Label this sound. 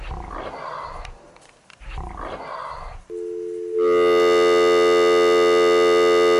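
tiger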